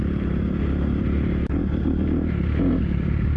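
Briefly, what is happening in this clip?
Dirt bike engine running at a fairly steady cruising speed, heard from the rider's seat while riding along a grass trail.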